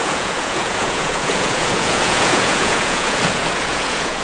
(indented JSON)
{
  "title": "Bd Stephanopoli de Comene, Ajaccio, France - Ajaccio, France Beach 02",
  "date": "2022-07-27 20:30:00",
  "description": "wave sound\nCaptation : ZOOM H6",
  "latitude": "41.91",
  "longitude": "8.72",
  "timezone": "Europe/Paris"
}